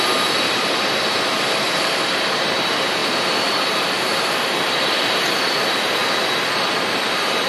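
A Boeing 787-8 Dreamliner's GEnx-1B turbofan engines at takeoff thrust as the jet climbs away, a steady rushing jet noise with a faint high whine, easing off slightly as it recedes.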